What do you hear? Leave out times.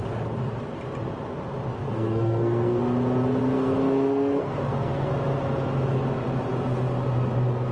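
2006 Ford Fiesta ST150's 2.0-litre four-cylinder engine, with a cone air filter and resonator-deleted exhaust, heard from inside the cabin while driving.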